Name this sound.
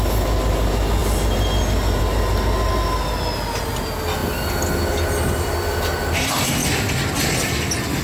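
diesel locomotive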